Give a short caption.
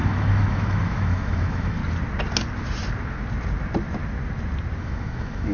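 Super Clean degreaser poured from its gallon jug through a funnel into a plastic spray bottle.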